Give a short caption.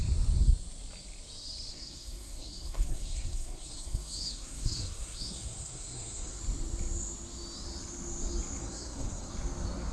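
Cicadas buzzing in a steady chorus, with pulsing high calls, over low wind rumble on the microphone of a moving bicycle.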